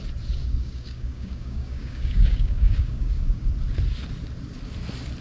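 Wind buffeting the microphone, a gusty low rumble, with faint soft rustles of a T-shirt being smoothed flat by gloved hands.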